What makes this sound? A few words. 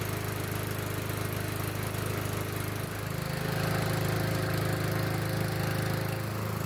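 lawnmower engine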